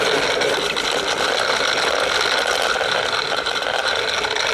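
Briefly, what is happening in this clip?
Drift trike coasting downhill on asphalt: a steady rush of wheel and road noise with a running rattle from the frame, broken by a few sharp knocks.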